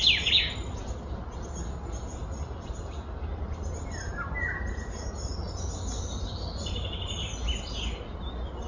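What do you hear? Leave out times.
Outdoor ambience of birds chirping and calling over a steady low background rumble.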